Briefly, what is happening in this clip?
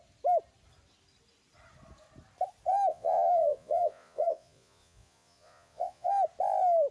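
Spotted dove cooing.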